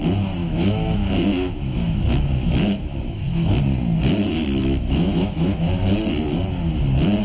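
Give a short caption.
Motocross bike's engine, heard from the rider's helmet camera, revving up and down over and over as the throttle is worked through the jumps, with a few short knocks along the way.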